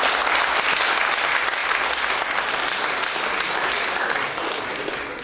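Audience applauding, a dense patter of many hands clapping that tapers off and stops just before the end.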